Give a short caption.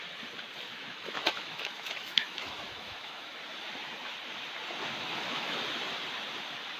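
Sea waves washing onto a stony beach, swelling and easing, with wind on the microphone.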